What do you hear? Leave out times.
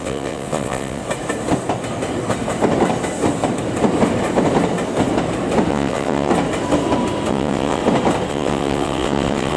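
JR West 225 series electric train running over turnouts and rail joints.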